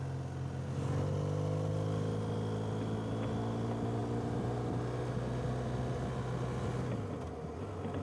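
Motorcycle engine running on the move. Its note rises as it pulls harder about half a second in, then sinks slowly and drops as the throttle eases near the end.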